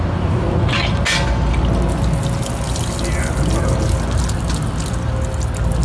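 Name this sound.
engine block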